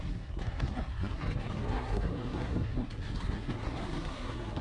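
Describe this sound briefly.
Mountain bike rolling fast down a trail deep in dry fallen leaves: the tyres rush through the leaf litter with a few small knocks. Wind blows over the handlebar-mounted GoPro's microphone.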